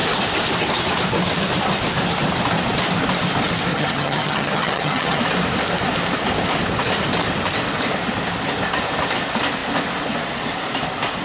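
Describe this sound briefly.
GWR Large Prairie steam tank locomotive passing with a passenger train: rapid, regular exhaust beats as it approaches, a loud hiss of steam as the engine goes by.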